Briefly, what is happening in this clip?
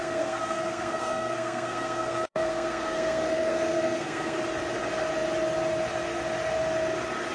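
Electric wet floor scrubber running steadily with a motor whine as it scrubs a wet hardwood floor.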